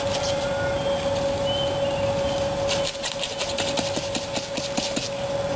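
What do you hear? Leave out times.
Digging and scraping in dry soil and leaf litter.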